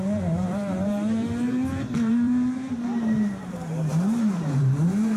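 Rally car engines driven hard on a special stage, the engine note rising and falling with throttle and gear changes. Near the end the pitch drops low twice and climbs back as the car brakes and accelerates again.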